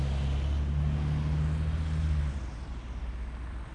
Binckhorst, La Haya, Países Bajos - soundwalk along Melkwegstraat
recorded with zoom H4, and two DPA microphones